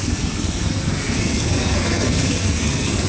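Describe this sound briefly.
Steady low outdoor background rumble.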